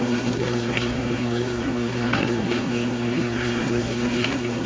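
A person chewing a mouthful of injera with shiro, with faint scattered small mouth clicks. A steady low electrical hum runs underneath.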